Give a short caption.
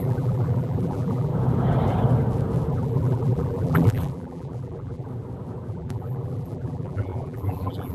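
Road and tyre noise heard inside the cabin of a moving Tesla Model Y electric car: a steady low rumble with no engine sound.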